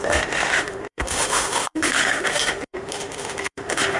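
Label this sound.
plastic packaging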